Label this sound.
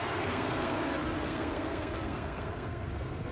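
jet aircraft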